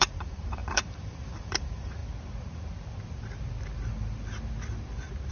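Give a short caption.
Threaded metal stud of a flexible stand neck clicking against the threaded boss of a metal base plate.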